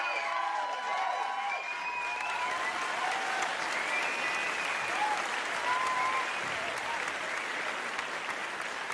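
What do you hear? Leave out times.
Crowd cheering and applauding.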